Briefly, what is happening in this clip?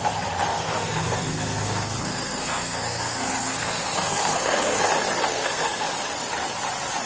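Multi-axle RC truck's electric motor and gearbox running, a steady hissing whir with a faint ratcheting gear texture as it drives across concrete.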